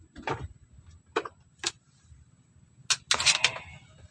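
Fishing gear being handled on a bamboo platform: three separate knocks or clicks in the first two seconds, then a short rattling clatter a little after three seconds.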